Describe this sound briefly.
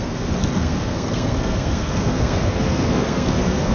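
Rushing water of river rapids.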